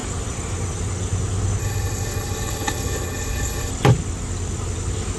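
A single sharp knock about three and a half seconds in, as the plastic swarm box is bumped over the hive body to dump the last bees out, over a steady low hum of insects.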